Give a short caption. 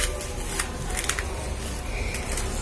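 The back of a steel spoon scraping seeds and pith out of a halved bitter gourd: scattered short scrapes and clicks over a low steady hum.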